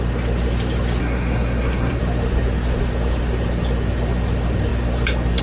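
Steady low hum and trickling water from a room full of running aquariums. A single sharp click of hard plastic parts comes a little over five seconds in.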